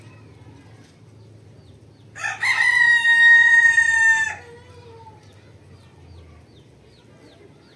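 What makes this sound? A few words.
rooster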